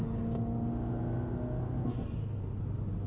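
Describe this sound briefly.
Turbocharged Subaru WRX flat-four with a Tomei exhaust accelerating hard through the gears.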